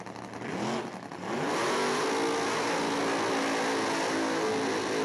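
Nitromethane-burning big-block V8 of a nostalgia funny car revved sharply twice, then held at steady high revs for about four seconds in a burnout, rear tyres spinning.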